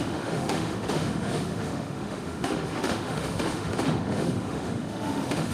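Freight train's container flat wagons rolling past, wheels clattering over the rail joints with a steady rumble and frequent irregular knocks.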